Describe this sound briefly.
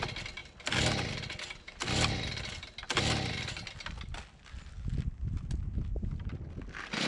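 Stihl BG55 two-stroke leaf blower being pull-started on choke.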